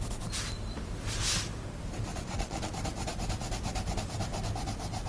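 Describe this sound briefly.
An Arteza coloured pencil shading on paper: a continuous, quiet scratching of quick back-and-forth strokes as the green pencil layers colour into a background, with a few brief clicks now and then.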